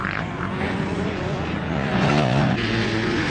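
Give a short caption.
Motocross dirt bike engines revving up and down on the track, more than one bike at once, pitch climbing and dropping with the throttle.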